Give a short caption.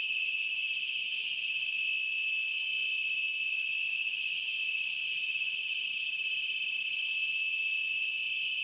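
Steady high-pitched whistle from a liquid-oxygen tank trailer's unloading valves and piping while the cargo is transferred.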